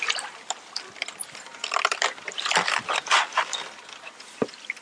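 Baitcasting fishing reel being cranked, its gears clicking in short, irregular runs that are busiest in the middle.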